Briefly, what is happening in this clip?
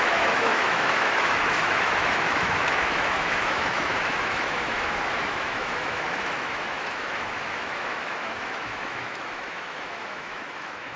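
Concert audience applauding, a dense steady clapping that fades steadily away.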